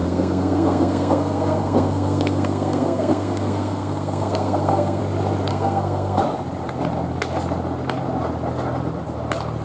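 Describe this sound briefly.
Baseballs smacking into leather gloves as pitchers play catch: sharp, scattered pops.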